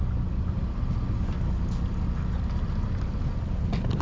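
Outboard motor on a small fishing boat running steadily, with wind on the microphone and a few light clicks, mostly near the end.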